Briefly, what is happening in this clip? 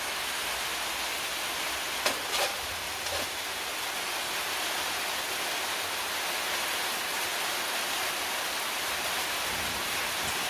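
Heavy rain pouring down in a steady hiss.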